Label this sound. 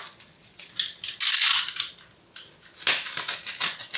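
cling film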